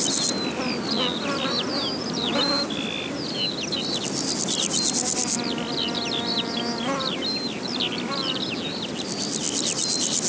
I set up the recorder behind a low stone wall, there was a strong wind blowing across the headland and the Skylarks were riding the breeze pouring out their beautiful songs above us. While on the ground there were a myriad of bees, flies and grasshoppers filling the gaps. Sony M10 using the built-in mics and homemade 'fluffy'.
England, United Kingdom, 25 June 2020, 10:40